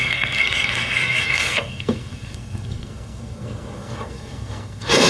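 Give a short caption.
A drag on the Ambition Mods C-Roll single-coil dripping atomizer.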